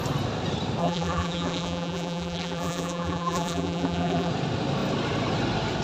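Steady low rumble of background noise, with a few faint short high chirps.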